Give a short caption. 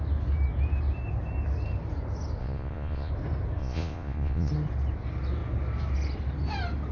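Domestic chickens and birds calling in a farmyard.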